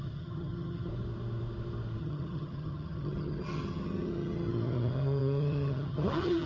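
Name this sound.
motorcycle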